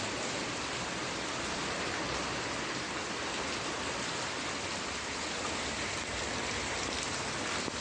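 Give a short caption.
Heavy rain falling steadily, with rainwater running and splashing over the ground.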